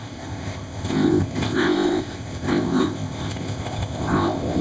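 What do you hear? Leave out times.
Mega truck engine revving hard as it races over a dirt track, its pitch rising and falling again and again with the throttle.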